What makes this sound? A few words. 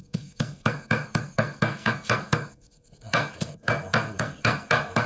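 cleaver chopping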